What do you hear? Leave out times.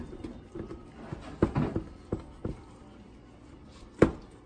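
A spoon stirring brownie batter in a plastic tub: irregular knocks and scrapes against the tub.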